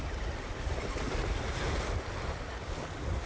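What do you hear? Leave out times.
Wind buffeting the microphone over ocean surf washing against jetty rocks.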